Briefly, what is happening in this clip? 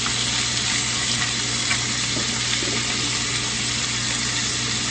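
Raw bacon sizzling steadily in a frying pan as it renders in its own fat, with a few faint clicks of a metal fork moving the strips.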